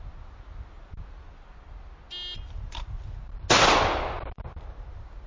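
Shot timer beeps to start a draw, and about a second and a half later a single 9mm shot from a Glock 19 pistol goes off loud and sharp, ringing out as it fades. Another short beep comes near the end.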